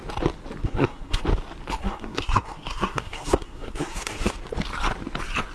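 Close-miked biting and chewing of dry freezer frost: a dense run of irregular squeaky crunches, several a second.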